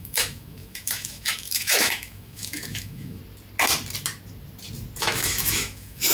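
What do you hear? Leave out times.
Plastic packaging of a Scentsy wax bar being handled and opened: a string of sharp clicks and crackles.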